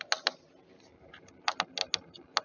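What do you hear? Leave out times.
Rocket stove fire burning kindling: irregular sharp crackles and pops from the burning wood over a low, steady howl of the fire drawing hard up the stack.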